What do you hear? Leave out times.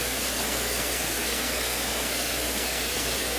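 Steady static hiss from the recording's audio line, unchanging throughout, with no voices or other sounds standing out above it.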